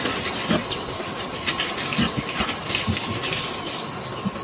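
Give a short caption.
A broom sweeping concrete steps and a path.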